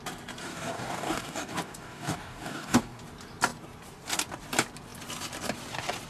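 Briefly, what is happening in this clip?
Cardboard shipping box being opened by hand: a small blade cutting and scraping along the packing tape, with scattered sharp taps and knocks on the cardboard.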